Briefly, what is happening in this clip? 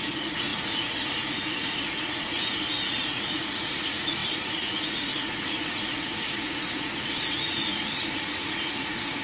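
CNC laser cutting machine cutting through 12 mm steel plate: a steady hiss with a steady hum beneath it.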